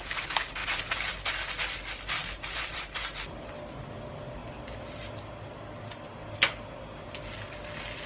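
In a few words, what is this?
food wrap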